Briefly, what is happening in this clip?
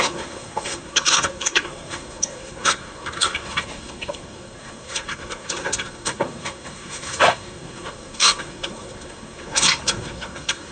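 Irregular light metallic clicks and taps of valve-cover bolts being handled and set into their holes on the engine's valve cover.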